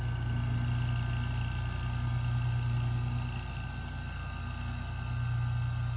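Engine of a John Deere zero-turn riding mower running steadily as it mows, a continuous drone that swells and eases slightly.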